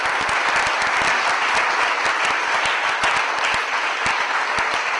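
Audience applauding, a steady, dense clapping of many hands.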